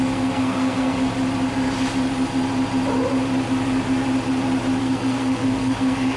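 A steady low mechanical hum with a rapid, even pulsing that does not change throughout.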